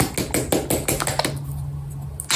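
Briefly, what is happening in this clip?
A series of sharp clicks.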